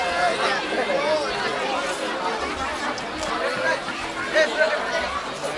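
Several people talking at once: overlapping crowd chatter with no single clear voice.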